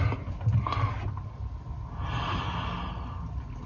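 A man's faint, soft breath out, like a quiet sigh, lasting about a second and a half from about two seconds in, with a small click shortly before.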